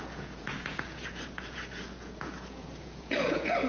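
Chalk writing on a blackboard, faint: a handful of separate sharp taps and strokes as a word is written. A short soft noise near the end.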